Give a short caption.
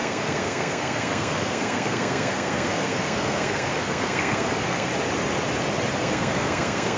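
Waterfall running, a loud, steady rush of falling water.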